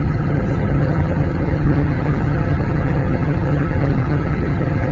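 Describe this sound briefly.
Steady cabin drone of an Airbus A320-232's IAE V2527-A5 turbofans in flight, heard from a window seat over the wing: a deep hum under a constant rushing noise.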